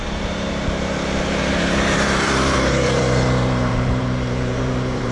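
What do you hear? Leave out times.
Cars passing on a street.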